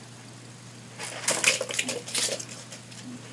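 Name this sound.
kitten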